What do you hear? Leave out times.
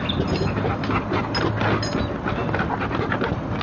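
A flock of chickens calling around a feeder: many short, high peeps repeated over and over, with a few soft knocks mixed in.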